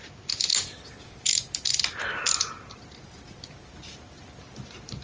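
Light metallic clicks and clacks from handling a dolphin-shaped fidget toy that feels like titanium: a couple of clicks about half a second in, a quick cluster between one and a half and two and a half seconds in, and a few faint ticks near the end.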